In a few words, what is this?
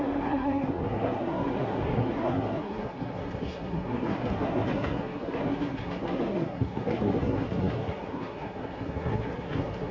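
passing train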